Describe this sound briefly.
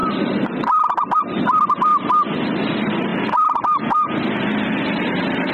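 Zebra doves (perkutut) cooing in short quick runs of three or four notes, phrase after phrase with some overlapping at lower pitch, over a steady hiss.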